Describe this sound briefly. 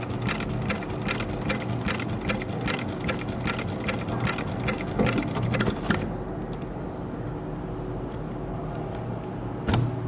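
Industrial heavy-duty sewing machine stitching a cross-stitch seam in fabric: an even clicking, one stitch at a time.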